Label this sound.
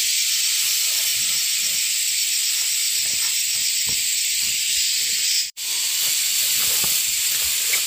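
hiss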